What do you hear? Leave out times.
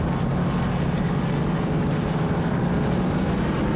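Street stock race car's engine at racing speed, heard on board with heavy wind and road noise.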